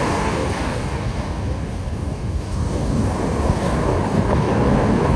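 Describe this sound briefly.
North Sea surf, waves breaking and washing in continuously.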